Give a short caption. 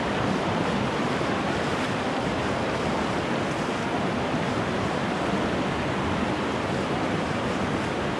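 Shallow, fast river rushing over a stony bed close by: a steady rush of water that does not change through the whole stretch.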